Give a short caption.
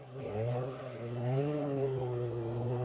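Ford Shelby GT500's supercharged V8 revving.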